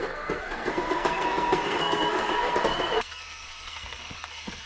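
Dibea cordless stick vacuum switching on: the motor spins up with a rising whine, then runs steady. About halfway through it drops suddenly to a quieter steady whir with a thin high whine.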